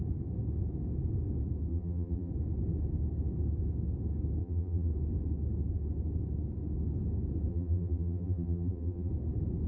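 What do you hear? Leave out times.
Steady low roar of an Airbus A321 in flight, engine and airflow noise heard inside the cabin from a window seat.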